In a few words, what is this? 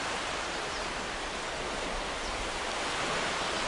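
sea waves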